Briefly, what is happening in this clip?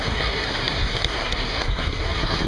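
Heavy wind buffeting the microphone over the steady rolling rumble of drift trike wheels on asphalt during a downhill run.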